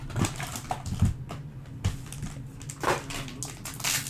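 Hands handling a cardboard trading card box with a few light taps and scrapes, then from about four seconds in the crinkling of a foil trading card pack wrapper.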